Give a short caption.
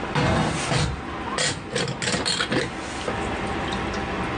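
Sharp metal clanks and clatter from a stainless steel camping kettle being handled.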